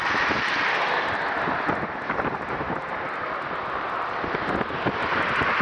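Wind buffeting the microphone: a steady rushing hiss with irregular low thumps.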